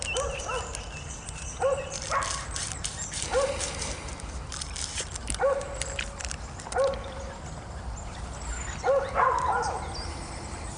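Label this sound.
dog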